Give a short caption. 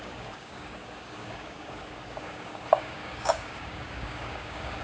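Labrador puppy eating ice cubes from a stainless steel bowl, the cubes clinking against the metal.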